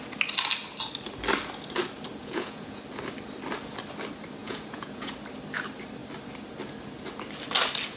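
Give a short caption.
Tortilla chips being bitten and chewed, with scattered sharp crunches.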